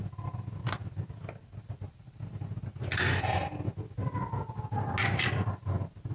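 A hen's egg being cracked and broken open over a glass mixing bowl: a sharp tap about half a second in, then the shell cracking apart about two and a half seconds in, with a smaller crackle of shell near the end.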